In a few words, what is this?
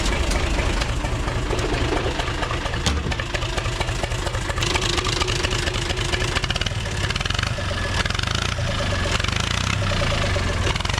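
tractor engine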